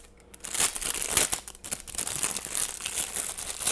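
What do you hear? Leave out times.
Clear plastic bag crinkling and rustling in irregular crackles as it is worked open and a plastic fermentation airlock is pulled out of it.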